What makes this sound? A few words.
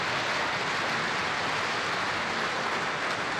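applause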